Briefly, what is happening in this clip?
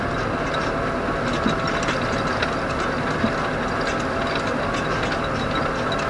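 Tractor engine running steadily under load while pulling a spring-tine harrow through the soil, with a constant clatter from the harrow's tines and frame.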